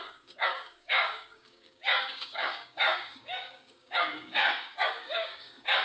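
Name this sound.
dog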